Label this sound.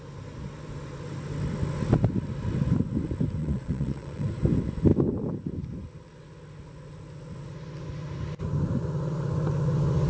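diesel locomotive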